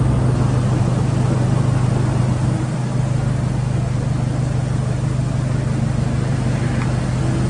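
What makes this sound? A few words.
car engine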